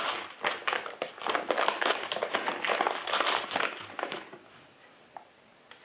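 Plastic zip-top bag being pulled open and handled, with loose brass rifle cases (Winchester .280 Remington) clinking against each other inside, for about four and a half seconds. It then goes much quieter, with a couple of faint clicks as one case is lifted out.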